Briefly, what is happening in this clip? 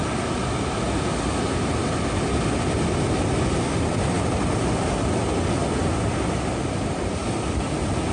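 Ocean surf breaking and washing onto a sandy beach.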